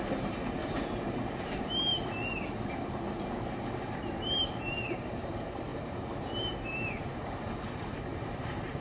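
Diesel-hauled passenger train (a WDM-2A locomotive with its coaches) rumbling steadily as it moves away along the track. A bird repeats a short two-note whistled call, high then slightly lower and falling, four times at about two-and-a-half-second intervals.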